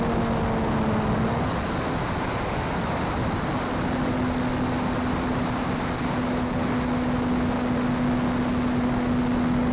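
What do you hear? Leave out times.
P-51 Mustang's engine and propeller droning in flight under heavy wind rush on the onboard microphone.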